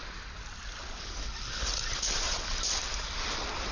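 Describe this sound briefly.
Fixed-spool reel being wound slowly while reeling in a hooked fish, under a steady rumble and hiss of wind on the microphone.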